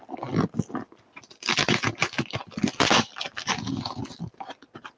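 Double-walled cardboard box being pried and torn open by hand: irregular crunching and crackling, with louder rips about two and three seconds in.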